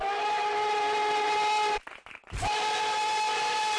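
Nickel Plate Road No. 587 steam locomotive whistle giving two long, steady blasts with a short break about two seconds in. It has a harsh, cracked tone.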